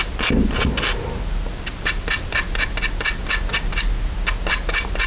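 Fine-grit sandpaper on a sanding stick rasping in short strokes, about four a second, against the end of a small aluminum tube. The end is being smoothed into a low-friction bearing surface.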